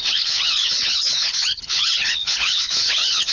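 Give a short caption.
Bird-luring (suara pikat) recording: a dense, unbroken stream of overlapping high-pitched chirps and twitters from small birds, played to draw wild birds in to a trap.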